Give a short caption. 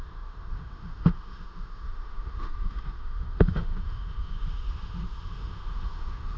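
Wind rumbling unevenly on the microphone over a steady hiss.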